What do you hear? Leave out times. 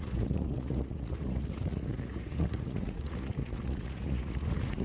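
Mountain bike descending a loose gravel track at speed: heavy wind noise on the bike-mounted camera's microphone, with the tyres crunching over stones and a constant clatter of small knocks from the bike.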